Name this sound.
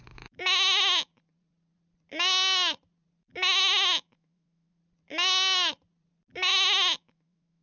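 animal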